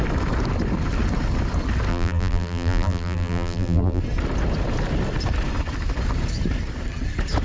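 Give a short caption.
Wind buffeting the microphone of a camera on a mountain bike descending a dirt trail, over the steady rumble of tyres rolling on dirt and rock, with scattered clicks and rattles from the bike over bumps.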